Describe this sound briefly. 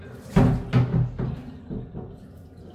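Water running from a kitchen tap into a stainless steel sink as parboiled rice is rinsed and drained in a pot. It comes in a couple of stretches, with a few knocks of the pot against the sink.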